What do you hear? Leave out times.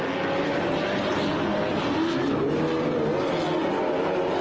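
A field of sprint cars racing on a dirt oval, several engines running together. Their notes rise and fall as the cars come round, and the sound stays loud and steady throughout.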